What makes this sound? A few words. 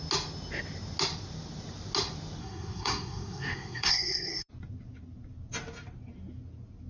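ticking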